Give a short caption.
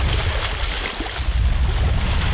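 Wind buffeting the microphone in gusts over small waves washing onto a pebble beach.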